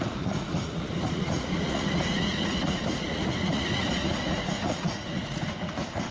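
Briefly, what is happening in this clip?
ScotRail Class 380 Siemens Desiro electric multiple unit accelerating away past the platform, its traction equipment giving a rising electric whine over the rumble and clickety-clack of wheels on rail joints.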